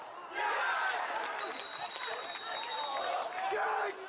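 A referee's whistle blown in one long steady blast of nearly two seconds, starting about one and a half seconds in, over excited shouting from the touchline. With seconds left and the home side one goal up, it is the full-time whistle.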